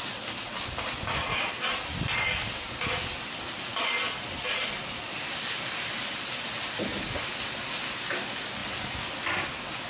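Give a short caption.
Chopped onion, capsicum and green chillies sizzling in hot oil in a non-stick pan, while a wooden spatula scrapes them off a cutting board and stirs them, with scattered scrapes and knocks over the steady hiss.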